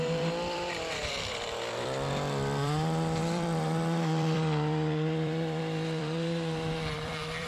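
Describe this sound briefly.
Two-stroke gas stick edger running at high throttle as its blade cuts back the turf around an in-ground box.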